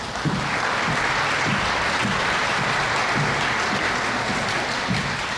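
An audience applauding steadily, beginning about half a second in. Soft low thumps sound underneath it about every half second.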